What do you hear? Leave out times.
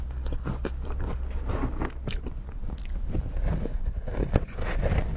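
Matcha-powder-coated ice being bitten and chewed: a dense run of loud, irregular crunches and cracks as the ice breaks between the teeth.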